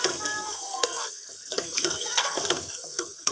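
A metal ladle stirring boiled black chickpeas frying in ghee in a pressure cooker pot, the bhuna stage of the curry. Irregular scrapes and knocks against the pot over a steady sizzle.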